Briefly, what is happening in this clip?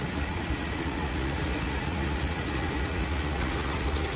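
Steady low rumble of a gas burner under a large wok of deep-frying oil.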